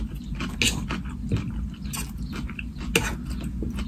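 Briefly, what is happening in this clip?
A person chewing a mouthful of crisp salad, with many irregular crunches.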